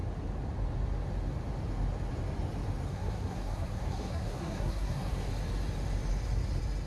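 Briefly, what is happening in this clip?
Steady low rumble of tyre and engine noise inside a moving car.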